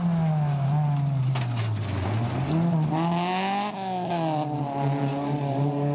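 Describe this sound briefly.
Rally car engines revving hard on a gravel stage, several cars in turn.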